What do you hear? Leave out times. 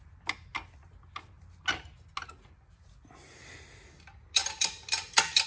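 Scattered metallic clicks and taps from a four-speed manual transmission on a transmission jack being worked into line with the bell housing.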